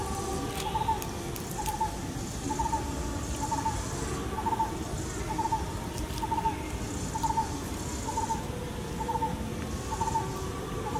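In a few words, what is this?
bird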